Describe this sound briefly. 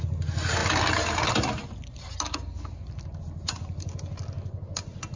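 A ratchet wrench loosening the reverse-threaded arbor nut on a benchtop brake lathe.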